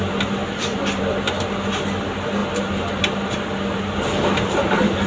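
Large-format copier running, with a steady low hum and scattered light ticks as a wide sheet of paper feeds out.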